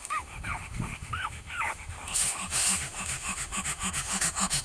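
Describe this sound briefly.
Adult dog panting fast and steadily, with two brief silent gaps.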